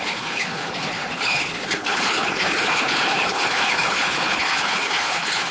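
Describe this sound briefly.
Street traffic noise.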